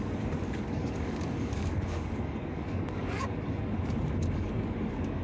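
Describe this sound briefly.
Steady road and engine noise inside the cabin of a moving car, with a few faint clicks.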